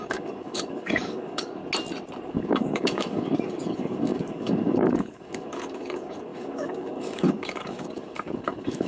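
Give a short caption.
Metal hand tools and engine parts clinking, clattering and knocking as a 50cc scooter engine is taken apart, with several louder knocks among many small clinks.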